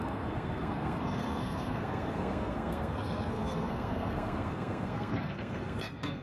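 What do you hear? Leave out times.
Diesel semi-trucks pulling side-dump trailers across rough dirt: steady engine drone and trailer rumble.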